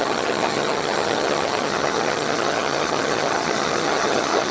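Steady rushing of water where an outlet pours into a reservoir and churns white, a constant even roar of moving water.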